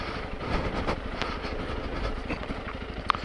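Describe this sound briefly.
Honda CRF300L Rally's single-cylinder engine running at low revs as the bike descends a slippery snow-and-mud trail.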